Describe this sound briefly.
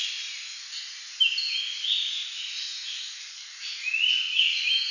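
Forest ambience.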